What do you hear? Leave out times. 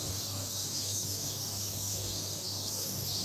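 Summer cicadas droning steadily.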